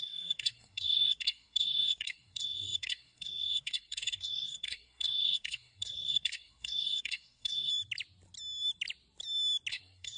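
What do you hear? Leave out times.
Ashy tailorbird (prenjak) singing.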